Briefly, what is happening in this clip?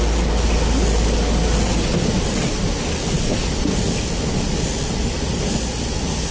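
Vehicle cab interior while driving on a wet road: steady engine rumble and tyre hiss.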